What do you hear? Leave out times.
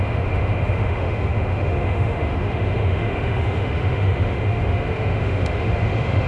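F-15E Strike Eagle's twin Pratt & Whitney F100 turbofans running steadily at taxi power: a high whine over a low rumble.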